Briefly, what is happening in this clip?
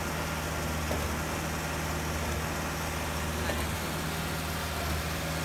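Heavy diesel engines of a concrete mixer truck and a trailer-mounted concrete pump idling steadily, a low even drone.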